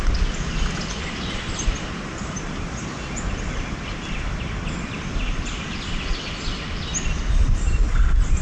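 Low wind rumble on the microphone, stronger near the end, with scattered short bird chirps.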